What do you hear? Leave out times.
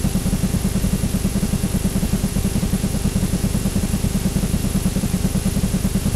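Steady low buzz with hiss from a blank, unrecorded stretch of videotape, with no programme sound.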